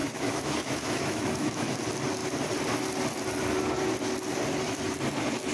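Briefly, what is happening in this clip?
Electric arc welding on black iron pipe: a continuous crackling, sizzling arc with a steady hum underneath, as a full weld is run on a pipe joint.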